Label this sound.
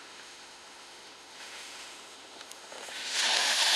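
mountainboard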